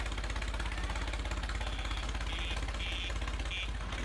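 Diesel tractor engine idling with a steady, fast low chugging. In the second half, four short high-pitched beeps sound about half a second apart, and the engine note changes just before the end.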